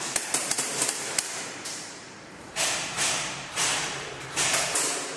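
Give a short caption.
Airsoft gunfire at close range.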